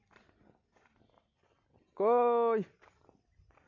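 Footsteps on dry, crumbly farm soil. About two seconds in, a loud voice gives a single held call lasting just over half a second; its pitch stays level and drops at the very end.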